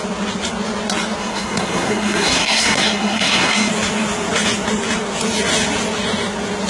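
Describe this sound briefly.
Bees buzzing steadily around an opened honeycomb, with a few sharp clicks and scrapes from a knife cutting the comb and touching the bowl.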